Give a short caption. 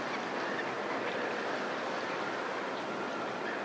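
A flock of brent geese calling, many short calls overlapping and scattered throughout, over a steady hiss.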